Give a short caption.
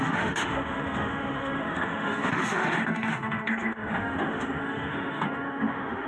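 Doosan 220-class crawler excavator's diesel engine running steadily under load while its bucket digs and scrapes in broken rock, with repeated irregular knocks and clatter of stones against the steel bucket.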